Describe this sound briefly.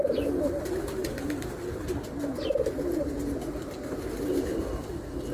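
A flock of domestic pigeons cooing continuously at their loft, with brief wing flaps as birds land and take off.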